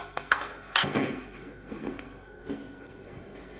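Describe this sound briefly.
Tableware clinking and knocking while someone eats.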